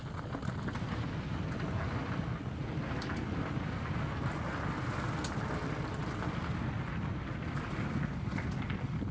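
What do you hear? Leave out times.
Mountain bike descending a dirt and gravel trail at speed, heard from an action camera on the rider: a steady rush of wind on the microphone over tyre rumble, with sharp knocks and rattles as the bike hits bumps.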